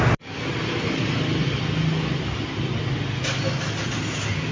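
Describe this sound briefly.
Steady low motor-vehicle rumble.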